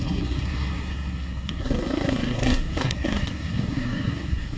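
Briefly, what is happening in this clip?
ATV engine running through an aftermarket triple-tip exhaust, revving up and down again and again while riding over a rough, slushy trail, with clatter from the machine.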